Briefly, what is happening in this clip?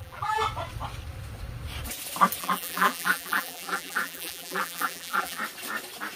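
Farmyard poultry calling.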